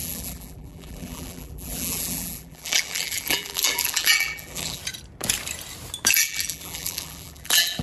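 A paint roller rolling over a board for the first few seconds, then pieces of glass clinking and tinkling in a string of sharp strikes with short ringing, loudest about halfway through and again near the end.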